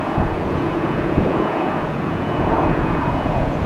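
Distant jet engines of an easyJet Airbus A320-family airliner running as it rolls along the runway after landing: a steady rushing noise with a faint high whine.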